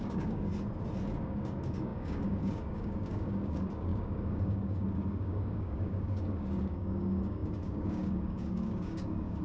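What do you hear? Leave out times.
Siemens Combino tram running on street track.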